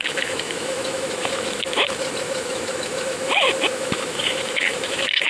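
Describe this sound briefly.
Bursts of rapid clicking and rattling over a steady hum, picked up through an underwater fishing camera's housing. The clicking comes in several separate bursts with quieter stretches between.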